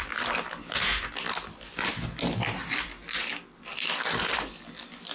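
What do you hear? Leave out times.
Plastic bag crinkling and rustling in many short bursts as it is handled and pulled off a drone.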